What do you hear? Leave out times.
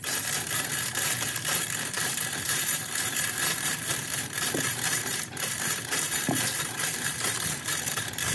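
Manual chain hoist lowering a heavy transformer core-and-coil assembly.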